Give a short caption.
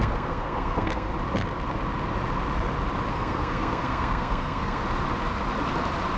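Steady road noise inside a car cruising at highway speed on a concrete freeway: tyre and wind noise over a low engine hum.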